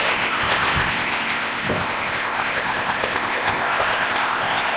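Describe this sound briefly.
OO gauge model trains running on the layout's track: a steady rushing noise of metal wheels rolling on the rails, with occasional faint clicks.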